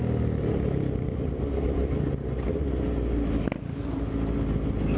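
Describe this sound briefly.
Suzuki GSX-R750's inline-four engine running steadily at low revs while riding slowly in traffic.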